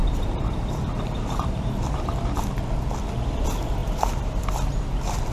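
Footsteps walking over dry leaf litter and sandy ground, about two steps a second, over a low steady rumble.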